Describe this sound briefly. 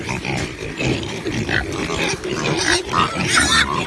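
A group of pigs grunting and squealing.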